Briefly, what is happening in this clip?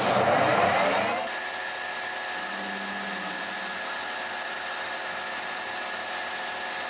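A brief clatter.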